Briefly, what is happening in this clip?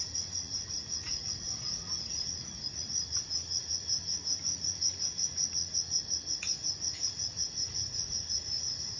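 Crickets chirping in a high, steady, rapidly pulsing trill, with a few faint clicks here and there.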